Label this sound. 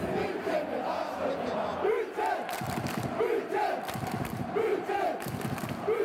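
crowd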